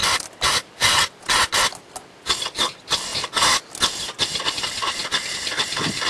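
Aerosol can of Berryman B-12 Chemtool carburetor cleaner sprayed into the needle-valve hole of an outboard motor's carburetor to clear clogged jets. It hisses in short bursts, about three a second, then gives one steady spray of about two seconds near the end.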